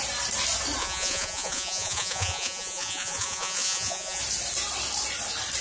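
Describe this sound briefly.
Overhead shower running, a steady spray of water falling onto a dog being bathed.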